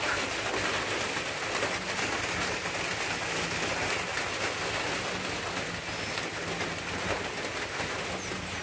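Light rain falling on river water, a faint, even hiss, with a few high bird chirps near the end.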